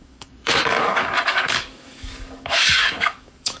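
A coin is flipped and lands on a hard tabletop about half a second in, bouncing and rattling for about a second before it settles. A short scrape follows near three seconds, and a sharp click comes near the end.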